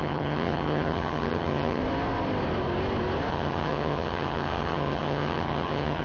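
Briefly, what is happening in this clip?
Onboard sound of a 410 sprint car's methanol-fuelled V8 running at racing speed on a dirt oval.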